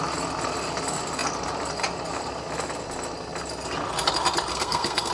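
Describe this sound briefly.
Wiz-z-z-er spinning top whirring steadily on its surface.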